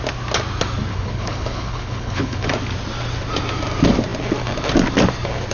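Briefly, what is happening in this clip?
A rubber Servus buckle overshoe being handled and pulled on over a leather work shoe: scattered rustles and knocks.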